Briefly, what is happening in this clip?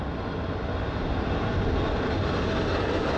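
Four-engine Boeing 747-8 jetliner passing low overhead on landing approach.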